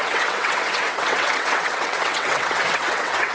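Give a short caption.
Audience applauding.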